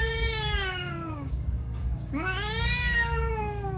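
Domestic cat yowling in a standoff with a strange cat: long, drawn-out warning yowls. One yowl trails off in the first second and a half, and a second begins a little after two seconds in, rising and then slowly sliding down in pitch.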